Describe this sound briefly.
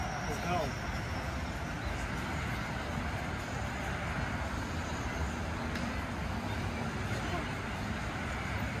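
Steady low rumble of road traffic from a nearby highway.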